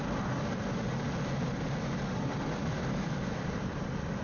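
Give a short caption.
Mazda RX-8's two-rotor rotary engine running steadily while the car is driven at speed on a race track, heard from inside the cabin.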